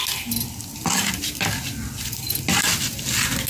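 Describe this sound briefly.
Spatula scraping and knocking against a shallow frying pan as fried potato tikkis are lifted out: a series of separate short scrapes and taps.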